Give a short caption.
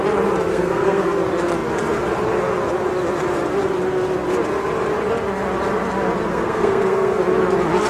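Swarm of bees buzzing: many wingbeat hums overlap into a steady, wavering drone.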